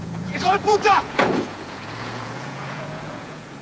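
A vehicle engine running past, its low hum dropping in pitch and fading out near the end, with a brief man's voice and a sharp knock early in the first half.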